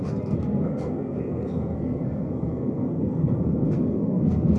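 Interior running noise of a Hyundai Rotem 142N low-floor tram in motion: a steady low rumble of wheels on rail and running gear, with scattered light clicks and rattles, a few of them near the end.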